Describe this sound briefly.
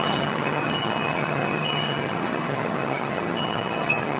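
Light chimes tinkling.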